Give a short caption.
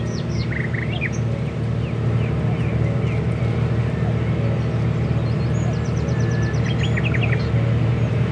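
Birds chirping now and then, a few short runs of quick chirps, over a steady low hum.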